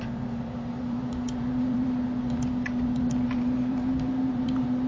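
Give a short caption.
Irregular clicks of a computer mouse and keyboard, a few at a time, over a steady low hum.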